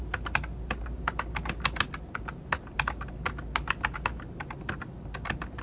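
Typing on a low-profile computer keyboard: quick, irregular key clicks, several a second.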